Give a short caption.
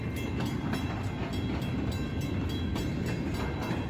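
Freight train cars rolling past at close range: a steady, even rumble of steel wheels on rail with rapid clicking, and a few faint steady high tones above it.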